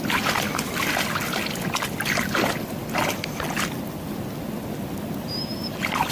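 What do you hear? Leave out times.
A border collie wading in lake shallows: faint splashing and sloshing of water around its legs, in two bouts with a pause between.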